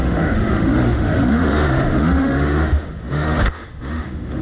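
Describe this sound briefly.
Off-road racing engine heard onboard, revving up and down hard without letup as the throttle is worked along the trail.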